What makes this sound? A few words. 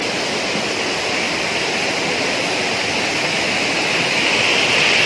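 stream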